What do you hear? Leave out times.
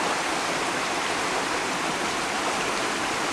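Shallow rocky stream rushing steadily over stones.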